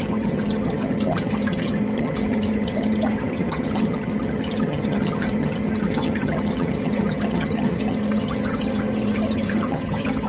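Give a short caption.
Water swirling and trickling in a whirlpool vortex, with many small scattered drips and splashes, over a steady low hum.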